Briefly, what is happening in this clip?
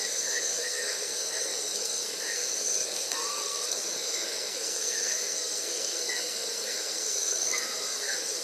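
Steady rainforest insect chorus: a high, even drone with a lower hum beneath it. Scattered short bird chirps and brief trills come and go throughout.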